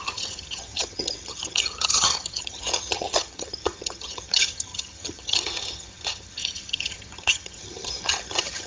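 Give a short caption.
Close-up crunching and chewing of crispy fried chicken wings, bites cracking the crust.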